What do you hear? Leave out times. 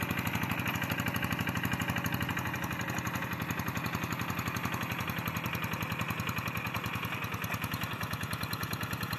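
Kubota RD85 single-cylinder diesel of a Quick G1000 two-wheel hand tractor, running steadily under load while it harrows a flooded rice paddy, with a rapid, even beat of firing strokes.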